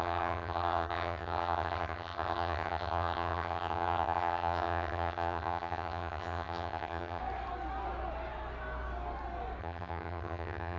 中正一分局, Taipei City - ' Passing ' protests
A lot of students and people in front of the police station to protest police unconstitutional, Traffic Sound, Students and people hands in the air and surrounded by riot police, Protest against police chief
Taipei City, Taiwan